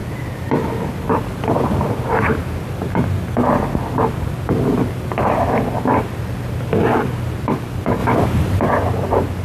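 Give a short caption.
A spoon stirring thick chocolate rice porridge in a pot, scraping and knocking irregularly against the pot's sides and bottom.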